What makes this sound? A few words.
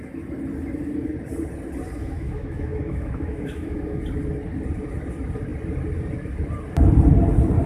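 jet engine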